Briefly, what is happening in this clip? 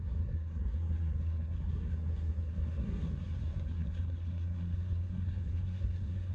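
BMW R1200GS flat-twin motorcycle engine running under way, recorded on the bike.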